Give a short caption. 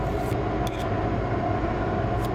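Steady machinery drone with several held pitches and a low rumble underneath.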